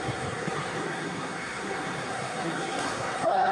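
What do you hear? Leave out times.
Voices echoing in a large sports hall.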